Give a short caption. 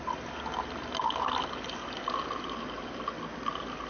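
Coffee poured from a glass server into a ceramic cup: splashing and trickling.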